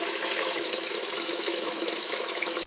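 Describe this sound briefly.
Water running steadily from a tap into a bathroom sink.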